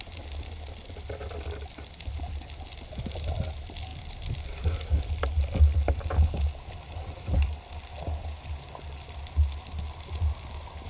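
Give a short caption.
Underwater noise heard through a camera housing: a muffled, pulsing low rumble of water moving past as the diver swims.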